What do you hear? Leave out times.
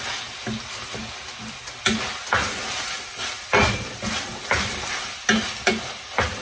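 Wooden spoon stirring and scraping ground beef with diced potatoes in a stainless steel frying pan, over a steady low sizzle from the pan. Irregular scrapes and knocks.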